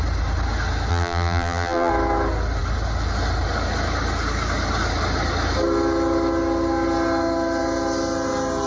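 Passing freight train led by a Norfolk Southern GE ES44DC diesel locomotive, its engines running with a loud low rumble. The locomotive's air horn sounds a short chord about two seconds in, then a long blast from about six seconds that is still sounding at the end.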